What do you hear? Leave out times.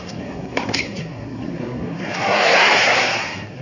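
Tennis ball struck by rackets with a few sharp pops.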